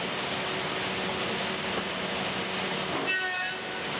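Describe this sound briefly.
Woodworking production line for glued laminated beams running: steady machine noise from motors and chain conveyors moving timber boards.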